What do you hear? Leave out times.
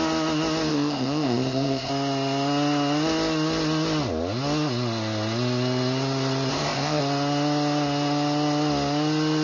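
Stock Husqvarna 3120XP two-stroke chainsaw running at full throttle, cutting through a large log.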